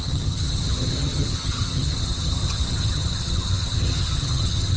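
Steady, high, unbroken trill of crickets, over a low rumble, with a few faint clicks near the end.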